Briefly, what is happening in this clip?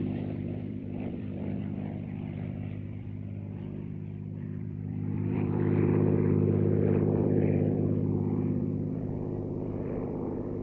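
P-51D Mustang's Packard Merlin V-12 engine running in flight.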